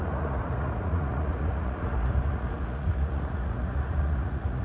Sound effects > Vehicles
recorded on zoom h1n
car, skoda, vehicle